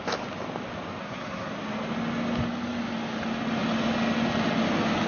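A car approaching, its engine and tyre noise growing steadily louder, with a short click near the start.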